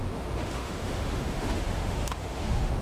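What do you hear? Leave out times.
Wind buffeting the microphone over small waves washing against a rocky shoreline, with a few faint clicks.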